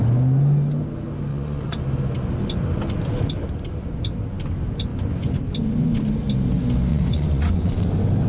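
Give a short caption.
Ford Mustang GT's V8 with its five-speed manual, heard from inside the cabin: it pulls away with the engine pitch rising, settles low while the car sits at a red light.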